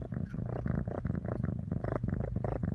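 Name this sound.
cat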